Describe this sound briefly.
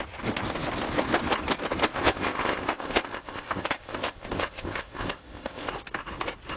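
Steel wire rope being pulled off the drum of a Sherpa Stallion 25,000 lb winch.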